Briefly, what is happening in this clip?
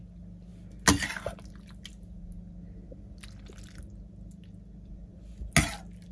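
Stainless steel ladle serving a wet vegetable stew from a metal pan into a ceramic baking dish.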